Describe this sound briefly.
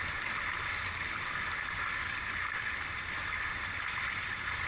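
Water hissing and rushing along the hulls of a Stunt S9 catamaran under sail, over a low rumble of wind on the microphone.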